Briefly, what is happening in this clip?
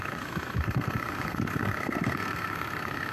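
Artel TG-100 FP semi-automatic washing machine running with a faint steady motor whine, just after its wash timer dial is turned.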